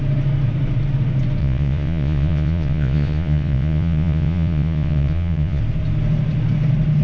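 Massey Ferguson tractor's engine running steadily under load, heard from inside the cab, with a low even drone as it drives a flail topper through grass.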